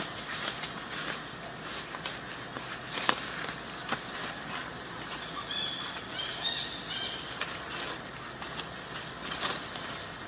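Outdoor tree-canopy ambience: a steady hiss with scattered light clicks and rustles, and a bird's quick series of high chirps about five and a half seconds in.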